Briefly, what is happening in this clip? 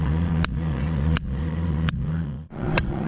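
Hand sledgehammer driving a steel string-line stake into a compacted gravel base.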